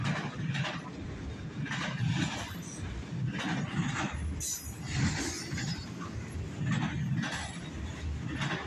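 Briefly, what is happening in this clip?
CN freight train rolling past, its cars' wheels clacking over the rail joints in a steady run of knocks over a continuous low rumble.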